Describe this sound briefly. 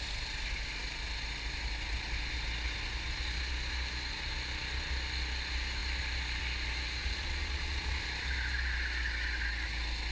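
Racing kart engine running hard on track, heard close up from an onboard camera, with a heavy low rumble of wind on the microphone underneath.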